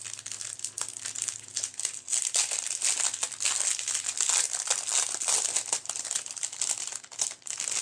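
Clear plastic bags of diamond-painting drills crinkling continuously as they are handled, a dense run of small crackles.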